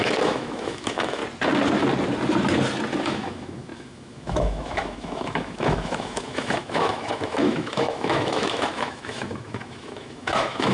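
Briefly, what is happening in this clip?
Foil trading-card packs being handled: crinkling and rustling in irregular bursts, with sharp clicks and taps as packs are set down.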